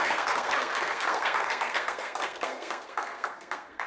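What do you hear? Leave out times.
Audience applauding: loud and dense at once.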